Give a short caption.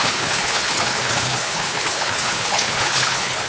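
Heavy rain on flooded streets with running floodwater, a dense steady hiss that swells and eases slowly, with a faint low hum underneath.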